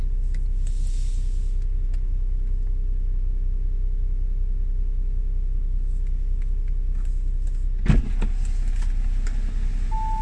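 Audi S7 running with a steady low rumble, heard from inside the cabin. A short sharp thump comes about seven and a half seconds in. Near the end a two-tone warning chime, high then low, signals that a door is open.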